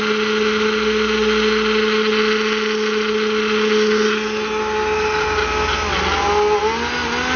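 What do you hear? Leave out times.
Arno kitchen blender's motor running with an empty jar on a test run after repair.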